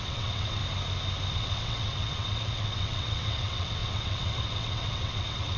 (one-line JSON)
{"title": "Powerplant at Monolithos, Santorini, Grecja - (56) XY Powerplant buzz", "date": "2016-11-22 14:36:00", "description": "XY stereo recording - noisy powerplant on the way to the beachside.\nZoomH2n", "latitude": "36.41", "longitude": "25.48", "altitude": "8", "timezone": "Europe/Athens"}